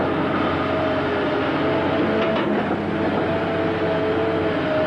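Hydraulic excavator running under load as it works a stump shear: a steady engine drone with a hydraulic whine that shifts a little in pitch, and one brief knock about two and a half seconds in.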